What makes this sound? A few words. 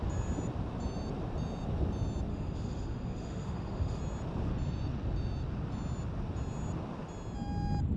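variometer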